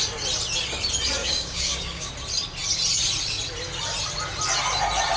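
Many caged songbirds chirping and twittering at once, a dense high-pitched chorus.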